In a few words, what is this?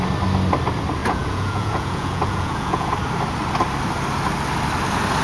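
car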